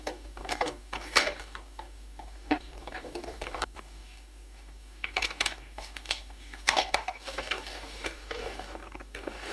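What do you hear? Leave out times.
Plastic clicking and rattling as AA batteries are pressed into a toy RC car's battery compartment and a 9-volt battery is fitted into its hand-held controller.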